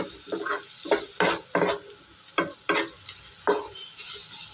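Wooden spatula stirring and scraping chopped onions in hot oil in a kadhai: irregular scraping strokes, about two a second, over a faint sizzle of the onions sautéing.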